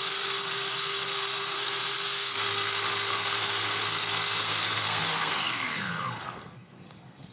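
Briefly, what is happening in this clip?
Cosmos FP-313 electric food processor grinding rolled oats. First come a few clicks and knocks as the lid and motor unit are fitted onto the glass bowl.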